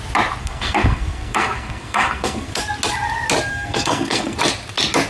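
Irregular sharp wooden knocks and clacks of bamboo poles being handled and fixed on a bamboo house frame, coming faster in the last two seconds.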